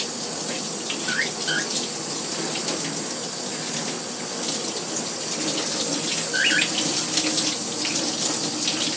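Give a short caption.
Water from a shower running steadily.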